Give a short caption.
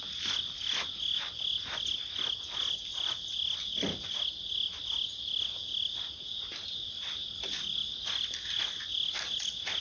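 Steady high-pitched chorus of insects, with faint regular ticks throughout.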